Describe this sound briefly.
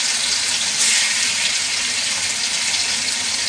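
Marinated goat meat pieces sizzling in hot oil in an aluminium karai, a steady hiss that slowly dies down.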